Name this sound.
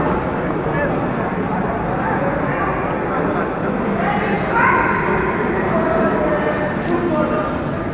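sword fencing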